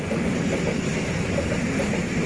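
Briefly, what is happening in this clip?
Freight train wagons, boxcars and open gondolas, rolling past close by: steel wheels running on the rails in a steady, loud rumble.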